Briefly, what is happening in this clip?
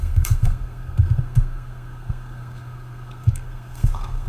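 Sparse computer keyboard key clicks while code is typed and edited.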